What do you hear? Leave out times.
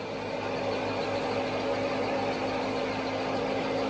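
Small motor of a model mini tractor and thresher running steadily.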